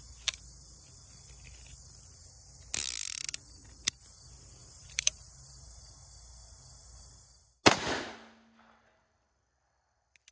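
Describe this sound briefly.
Stainless Ruger Super Blackhawk .44 Magnum single-action revolver being loaded by hand.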